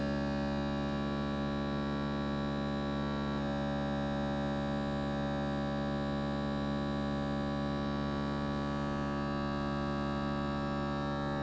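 Steady electrical hum, an even buzz with many overtones that holds unchanged throughout.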